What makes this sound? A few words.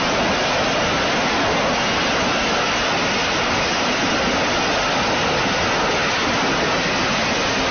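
jet engine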